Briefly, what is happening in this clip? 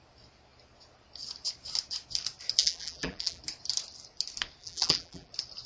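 Foil trading-card booster pack crinkling as it is opened and handled, in quick runs of small crackles.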